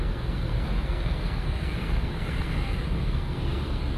Minzu Rd., Pingtung City - Traffic Sound
Traffic Sound
Binaural recordings
Sony PCM D100+ Soundman OKM II
Pingtung County, Taiwan, 31 October